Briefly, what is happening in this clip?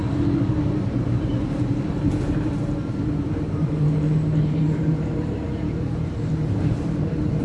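Stagecoach bus 27215's engine and drivetrain running steadily, heard from inside the passenger saloon: a constant low hum with rumble, and a few short clicks and rattles.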